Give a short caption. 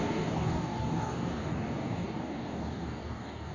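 Tour bus diesel engine running as the bus pulls away down the road, its sound fading gradually, with passing road traffic underneath.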